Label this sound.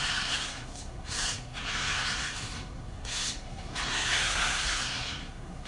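RC truck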